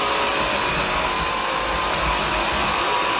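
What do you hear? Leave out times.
BISSELL CrossWave Pet Pro wet-dry vacuum mop running steadily in hard-floor mode, its motor giving a steady whine over the rushing of suction. Its brush roll is turning as the head is pushed over tile.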